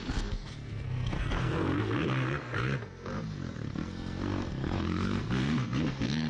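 Dirt bike engine running steadily, then revved up and down again and again in quick throttle blips from about a second in.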